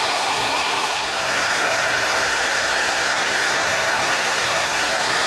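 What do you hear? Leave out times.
Heavy-duty hair dryer running continuously on high heat, a steady rush of air with a faint motor whine; here it is melting crayon wax and blowing it onto a canvas. Its tone shifts slightly a few times as it is moved.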